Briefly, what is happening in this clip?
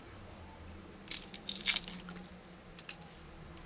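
Garlic clove being peeled and trimmed with a small knife: the papery skin crackles and tears in short bursts.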